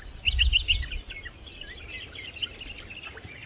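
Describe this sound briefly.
Small birds chirping in quick repeated calls.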